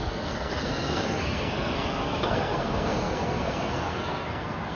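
Surf breaking along the beach and wind blowing across the microphone: a steady rushing noise with no distinct events.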